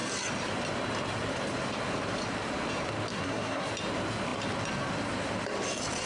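Kitchen clatter: a few sharp knocks and clinks of utensils over a steady background din, the loudest knock about two-thirds of the way through.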